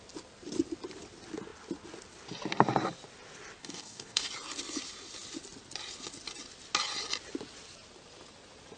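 Food being loaded by hand into a hollowed raw pumpkin: pieces of roast chicken set in, then fried potato cubes scraped off a wooden board and pressed down. Irregular soft knocks and handling noises, a louder clatter about two and a half seconds in, then rustly scraping.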